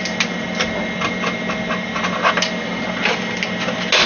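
Light, scattered ticks and taps of a Sharpie marker writing on and being capped against a Commodore 64's plastic breadbin case, then the case being handled, over a faint steady hum.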